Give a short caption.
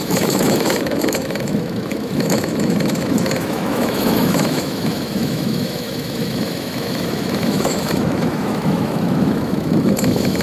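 City street traffic heard from a moving bicycle: cars and engines passing over a steady rolling rumble, with a few sharp knocks.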